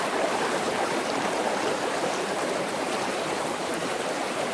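Fast, shallow river current rushing steadily over rocks.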